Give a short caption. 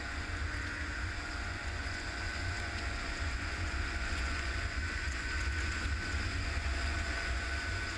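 Arctic Cat ZR 500 snowmobile's two-stroke engine running steadily under way.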